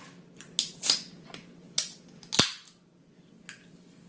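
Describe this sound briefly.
Soda can being opened by its pull tab: a few sharp clicks as the tab is worked.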